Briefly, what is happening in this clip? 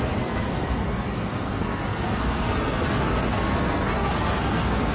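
Rushing water of a passing container ship's bow wave and wash.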